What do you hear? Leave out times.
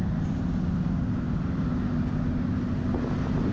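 Steady low drone of a large cruise ship's engines and generators, with a few held low tones under an even rumble.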